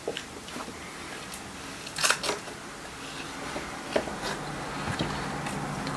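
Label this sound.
picture frame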